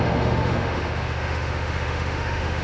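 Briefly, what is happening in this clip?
Portable bandsaw sawmill running while it saws boards off a yellow birch cant.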